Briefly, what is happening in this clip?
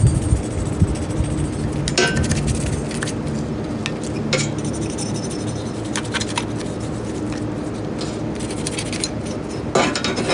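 Hand rubbing and scraping on the old shovel in irregular strokes, with a few sharp knocks.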